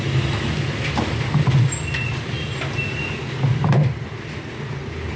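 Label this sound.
washing machine panel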